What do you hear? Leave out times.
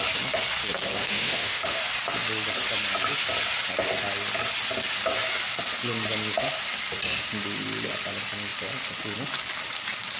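Tomatoes, shallots and sliced sausage boiling down in a pot: a steady bubbling hiss that turns toward a frying sizzle as the water cooks off.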